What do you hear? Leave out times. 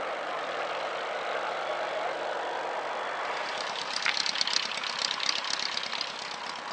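Piston engine and propeller of a low-wing light aircraft at full power on take-off and climb-out.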